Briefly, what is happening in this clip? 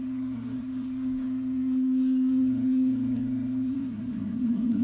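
Crystal singing bowls sung with a mallet circling the rim: a strong steady ringing tone that swells and fades, over several lower sustained gong and bowl tones.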